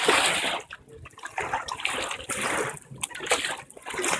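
River water washing over wet stone paving, coming in splashy surges about a second long with short breaks between them.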